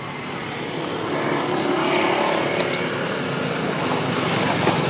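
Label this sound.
vehicle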